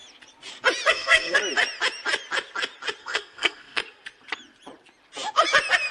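Laughter: a long run of quick, high-pitched 'ha-ha' pulses starting about half a second in, then a second burst near the end.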